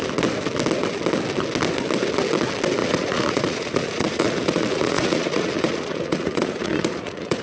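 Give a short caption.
Fireworks display: aerial shells bursting in the sky, with a rapid, dense run of sharp bangs and crackles throughout.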